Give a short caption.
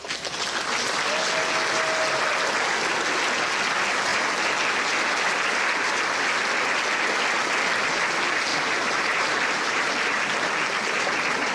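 Audience applauding.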